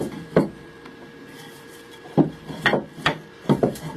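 Planed wooden stool parts knocking against each other and against the workbench as they are turned over and laid down: two knocks near the start, then a quick run of about five more in the second half.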